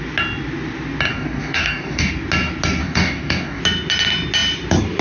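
Hand hammer striking a hot steel bar on an anvil, drawing the bar out thin. A few spaced blows come first, then a quicker run of about three a second from about two seconds in, each with a short metallic ring.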